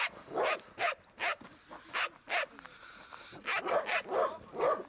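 A Doberman barking repeatedly in short, loud barks, about two a second, with a pause of about a second midway. It is aroused barking at a man who is teasing it in protection training.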